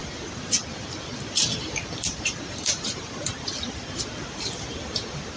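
Slime being squeezed and stretched between the hands, giving faint, scattered little clicks and pops, the sharpest about two and a half seconds in.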